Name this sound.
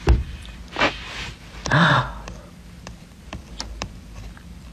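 handling noise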